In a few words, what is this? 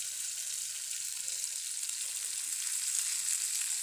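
frying fish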